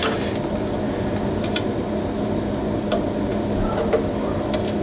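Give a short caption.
Irregular small metallic clicks and taps from a hand tool working the heatbed screws of a Prusa i3 MK3 as they are tightened down against their nylock nuts, over a steady low hum.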